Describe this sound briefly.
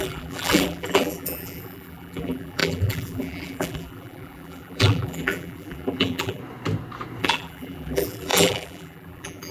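Scattered metallic clinks and knocks as a three-jaw chuck is loosened with its chuck key and a steel cartridge case is pulled from its jaws.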